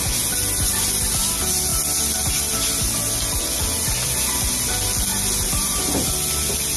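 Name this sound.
frying steak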